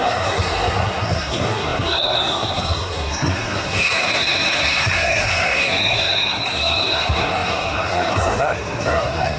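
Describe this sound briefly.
A basketball bouncing and dribbling on a hardwood gym floor during a game, the sound echoing around the large hall, with voices from the court and sidelines throughout.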